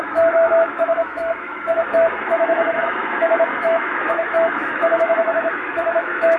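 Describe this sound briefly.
Hand-keyed Morse code from a straight key: a single mid-pitched tone switched on and off in dots and dashes, over steady shortwave-style static with simulated fading.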